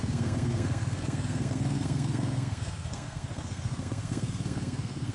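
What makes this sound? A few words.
engine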